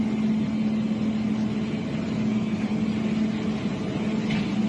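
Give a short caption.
Industrial plastic-waste shredder and its infeed conveyor running: a steady mechanical drone with a strong constant hum.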